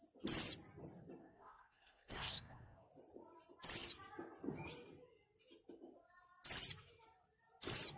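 Female white-eye (pleci) in breeding condition calling: five short, loud, high-pitched calls, each a quick falling note, spaced a second or two apart.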